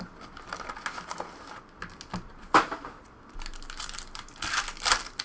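Hands opening a Panini Prizm trading card box and tearing open a foil card pack: crinkling and tearing of the wrapper, with a sharp crackle about halfway through and a run of louder tearing near the end.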